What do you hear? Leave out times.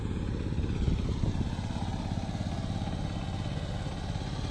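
Two-wheel power tiller's single-cylinder diesel engine running steadily as the machine works its rotavator through a flooded, muddy paddy field.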